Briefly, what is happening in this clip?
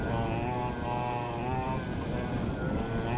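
49cc two-stroke mini cross bike engine running under throttle while being ridden.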